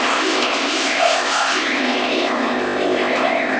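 Motorcycle engine accelerating hard past the listener. Its pitch climbs, drops back at an upshift about one and a half seconds in, then climbs and drops again at a second gear change.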